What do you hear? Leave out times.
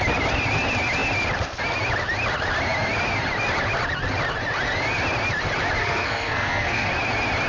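The electric drive motors of a Nerf TerraScout RC tank whine loudly as it drives, picked up by the tank's own onboard camera. The whine wavers up and down in pitch with the motor speed, over a steady rushing noise.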